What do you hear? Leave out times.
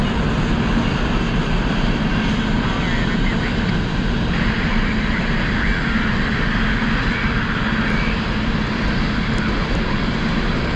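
A train rolling past: a loud, steady rumble of wheels on rail.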